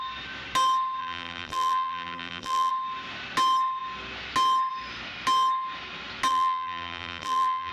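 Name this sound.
hammer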